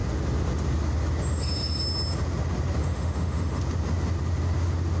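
Diesel-electric locomotive idling close by, a loud steady low engine hum. A faint thin high whine is heard briefly about one and a half seconds in.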